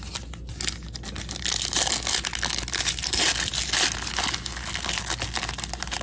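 A trading-card pack wrapper crinkling and tearing as it is handled and opened, in irregular crackles with a few louder rips in the first half.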